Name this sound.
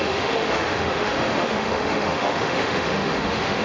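freight train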